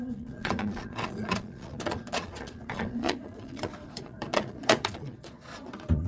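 Plastic gauge cluster housing with metal brackets being handled and fitted into a 1968 Camaro dash, giving a run of irregular sharp clicks, taps and rattles.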